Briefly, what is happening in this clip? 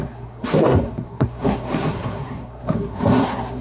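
Kitchen handling noises: a run of knocks, clunks and scrapes as things are picked up and set down on the table.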